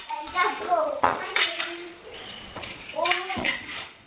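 A toddler babbling and calling out, mixed with light clattering clicks and knocks.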